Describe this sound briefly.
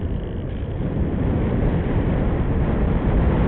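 Airflow rushing over an onboard camera microphone on an RC glider in flight, a loud steady rush.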